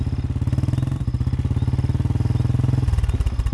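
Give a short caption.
Motorcycle engine running with a rapid, even beat.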